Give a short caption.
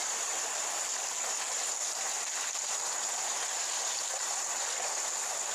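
Tap water running steadily into a colander of hominy in a sink while hands stir and rub the wet kernels, rinsing off the wood-ash lye and loosened skins.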